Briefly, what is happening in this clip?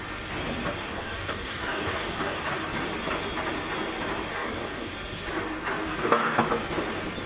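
QT4-35 manual concrete block machine running.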